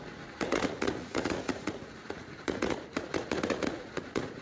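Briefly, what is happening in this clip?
Aerial fireworks going off in a dense, continuous barrage of bangs and crackles.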